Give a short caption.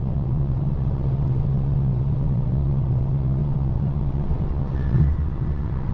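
Steady road and tyre rumble inside the cabin of a 2024 Toyota Corolla cruising at highway speed.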